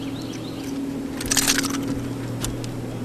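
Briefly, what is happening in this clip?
Bass boat's bow-mounted electric trolling motor running with a steady hum. A few short sharp noises cut through it.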